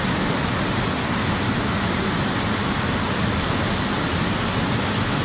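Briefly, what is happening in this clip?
Fast mountain river rushing over boulders in white-water rapids, a steady, unbroken rush of water.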